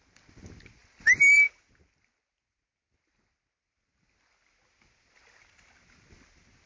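A single short, loud whistle from the handler to the swimming dog, rising in pitch and then held briefly, about a second in.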